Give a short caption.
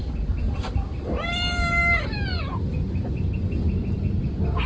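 Domestic cat meowing repeatedly.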